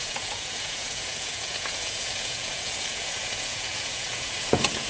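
Bite-size chicken breast pieces sizzling steadily in oil in a nonstick skillet as they brown, with a couple of sharp clicks near the end from the metal tongs against the pan.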